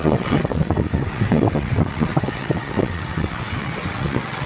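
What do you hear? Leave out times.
Roadside traffic ambience: trucks and buses running at idle in a stalled queue, with wind buffeting the phone microphone and people's voices in the background.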